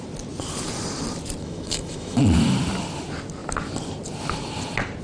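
Gloved hands working kleicha dough on a counter: light clicks and taps, with one sharper tap about four and a half seconds in. A short falling hum from the cook comes near the middle.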